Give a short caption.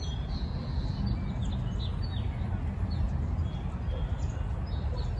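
Light rain falling on a pond, over a steady low rumble.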